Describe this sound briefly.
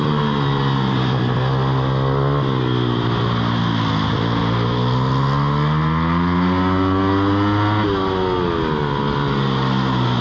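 Mini moto engine running under riding.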